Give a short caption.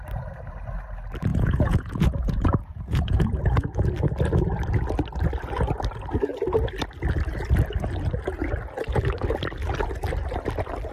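Muffled water sloshing and gurgling heard through a phone held underwater, over a steady low rumble and many small clicks.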